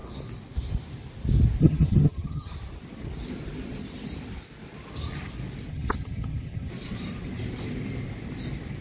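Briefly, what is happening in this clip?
Small birds chirping outdoors: many short, high chirps repeat steadily.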